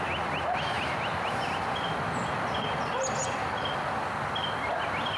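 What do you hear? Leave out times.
Outdoor ambience: a steady hum like distant traffic.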